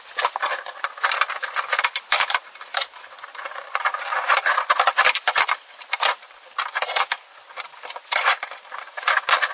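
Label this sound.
hand tools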